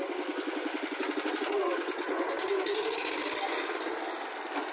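Swaraj 12 hp mini tractor's engine running with a rapid, even beat that grows louder about three seconds in.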